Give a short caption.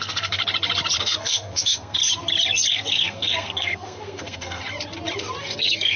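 Budgerigars chattering.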